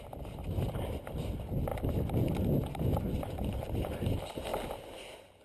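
Footsteps of a person running through dry fallen leaves: a quick, rhythmic run of crunching thuds that dies away about five seconds in.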